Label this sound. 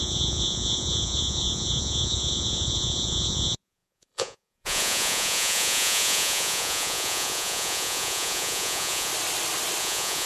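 water spray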